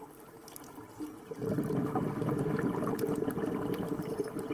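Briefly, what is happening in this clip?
Scuba breathing heard underwater through a regulator.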